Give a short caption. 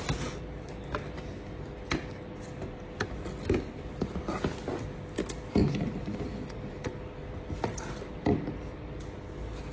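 Plastic jars being lifted out of a cardboard box and set down and stacked on a table, with rustling of the packaging and a series of sharp knocks, several of them louder. A faint steady hum runs underneath.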